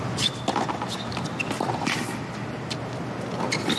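Tennis rally on a hard court: sharp pocks of racquet strings hitting the ball and the ball bouncing, coming in pairs about every second and a half, over a low steady stadium hum.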